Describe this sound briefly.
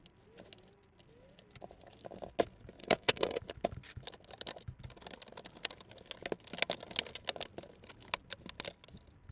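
Plastic housing of an HP inkjet printer being worked apart by hand: irregular clicks, knocks and scrapes of plastic.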